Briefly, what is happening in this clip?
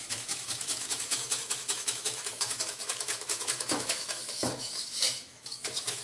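Small wire-mesh sifter of flour tapped against a metal mixing bowl in sharp clicks, with a stretch of a spoon scraping flour through the mesh.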